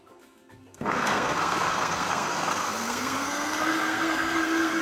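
A Vitamix Professional Series 750 blender starts about a second in and blends soaked cashews with water into a cream. A few seconds in its motor speeds up, the pitch rising, then it runs steady and loud.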